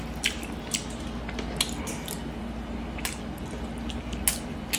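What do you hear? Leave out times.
Close-up eating sounds of a person biting and chewing soft, sticky pork hock braised in Coke, with rice, eaten by hand: wet chewing with many short sharp mouth smacks.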